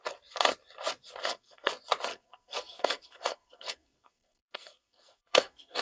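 Paper one-dollar bills being counted by hand, each note flicked from one hand to the other with a crisp rustle, about two or three a second, with a short pause a little past the middle.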